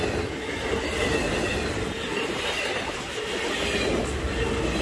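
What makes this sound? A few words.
freight train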